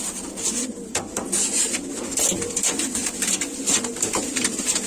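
Hungarian pigeons cooing, a low wavering coo that goes on throughout, with several sharp clicks over it, the loudest about two and a half and three seconds in.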